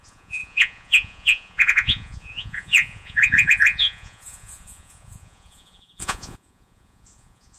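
Small bird chirping and tweeting loudly in quick runs of short notes for about four seconds. About five and a half seconds in there is one short burst of noise, then the sound cuts off suddenly.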